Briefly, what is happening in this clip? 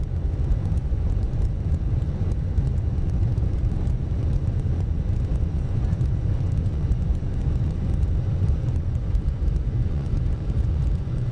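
Airliner jet engines at takeoff thrust heard from inside the cabin: a loud, steady low rumble as the plane rolls down the runway.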